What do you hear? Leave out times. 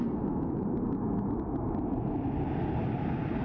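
Volcanic eruption.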